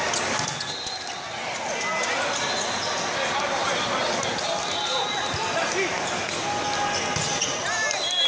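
Indoor volleyball rally in a large, echoing hall: a steady hubbub of many voices with sharp hits of the ball being played, and short squeaks near the end.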